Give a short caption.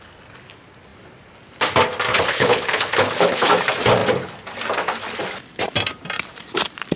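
Sap pouring from a bucket into the steaming pans of a barrel-stove maple-syrup evaporator.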